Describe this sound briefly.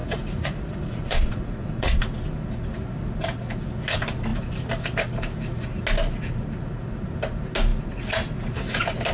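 Hands tearing the plastic wrap off a small cardboard card box and opening it.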